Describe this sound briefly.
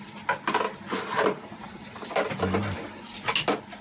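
Irregular sharp clicks and knocks, about eight in all, of metal snake tongs and a pinning pole tapping and bumping on a hard floor while a snake is held down.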